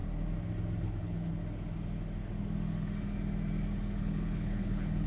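Kia Grand Carnival engine idling steadily, heard from inside the cabin, with the automatic transmission held in reverse on the brake. The gears are being cycled so the fresh transmission fluid fills the torque converter and circulates.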